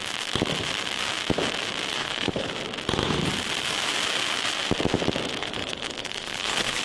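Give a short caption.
Funke 'Blinkcracker Weiden' firework battery firing its shots.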